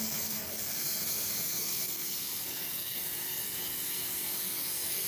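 Paint spray gun spraying a touch-up coat onto a thresher's sheet-metal body: a steady airy hiss.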